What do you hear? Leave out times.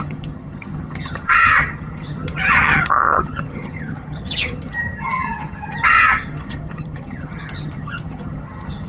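A flock of house crows calling around a food bowl.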